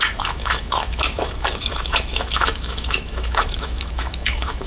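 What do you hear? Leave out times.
Close-miked chewing of soft rolled egg omelette: an irregular run of small wet clicks and mouth smacks.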